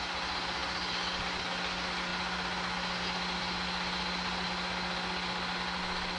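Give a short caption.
Steady mechanical running noise with a constant low hum and hiss, unchanged through every change of scene: the sound of a Super 8 film projector running as the silent home movie is transferred.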